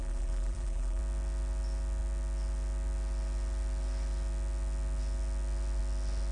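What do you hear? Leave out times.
Steady electrical mains hum with a layer of hiss, picked up by a poor-quality microphone.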